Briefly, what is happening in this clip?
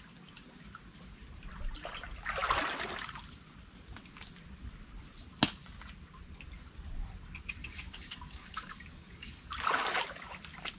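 Insects drone steadily in the forest while someone works through dry undergrowth. Several brushing rustles come and go, and a few sharp snaps stand out.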